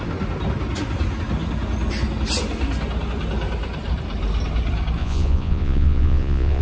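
Low, steady rumble of street traffic, growing louder toward the end, with a few short hisses about one, two and a half and five and a half seconds in.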